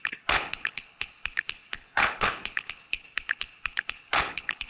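Percussive backing track of claps, finger snaps and tapping clicks in a steady rhythm, a heavier clap about every two seconds with lighter, slightly pitched clicks between.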